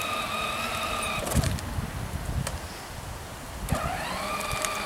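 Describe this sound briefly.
Electric ride-on toy quad's motor and gearbox whining steadily as it drives.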